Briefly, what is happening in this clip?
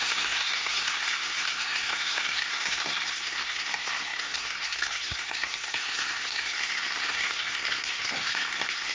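Pork belly sizzling in a clay pot as it is stirred with chopsticks: a steady frying hiss, with a couple of light taps.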